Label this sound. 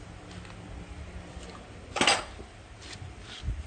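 metal parts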